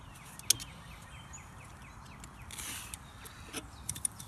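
Sharp clicks of small metal parts, with a short scrape about three seconds in, as the rotary seal and its retainer clips are worked off the bare motor shaft of a Flint & Walling CJ101 pump.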